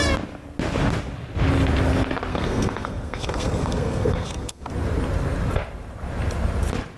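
Aerial fireworks shells bursting: about five sharp bangs at uneven intervals over a steady background noise.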